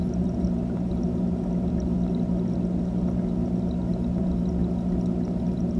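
Steady muffled water rush with a low electric hum from a running aquarium filter, heard underwater inside the fish tank, with faint scattered ticks.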